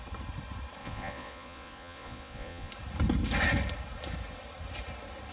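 Footsteps and rustling through long dry grass and weeds, with rumbling handling noise on the phone's microphone. A louder brushing rustle comes a little past halfway.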